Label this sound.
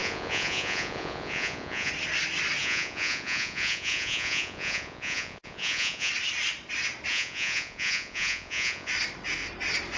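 magpie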